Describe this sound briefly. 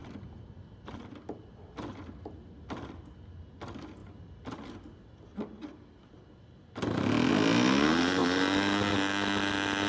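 DC Spitfire model aircraft diesel engine being started by hand-flicking its propeller: about a dozen sharp flicks.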